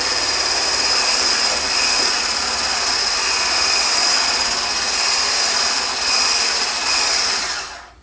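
Handheld immersion blender running steadily with a high whine as it whips cream to peaks in a measuring cup. It switches off about seven and a half seconds in, once the cream is whipped.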